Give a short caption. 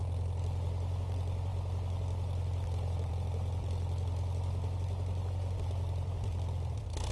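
Wisconsin VG4D air-cooled V4 engine on an old wood chipper running steadily as it warms up after a cold start.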